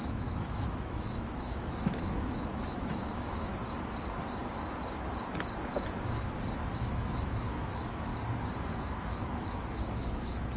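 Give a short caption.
Crickets chirping in a steady, even, high-pitched pulse that never breaks, over a low, steady rumble.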